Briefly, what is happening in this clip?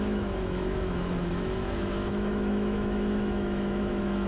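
Vehicle engine running under way, its pitch holding level and dipping briefly several times as the throttle comes off and back on.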